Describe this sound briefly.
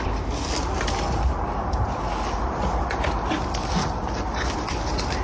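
Footsteps through dry leaves and undergrowth, with scattered sharp cracks of twigs breaking underfoot over a steady rustle of clothing and phone-handling noise.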